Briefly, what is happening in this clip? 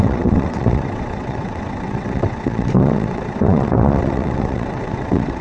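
Aerial firework shells bursting in an irregular series of sharp bangs, each trailing off in a rumbling echo.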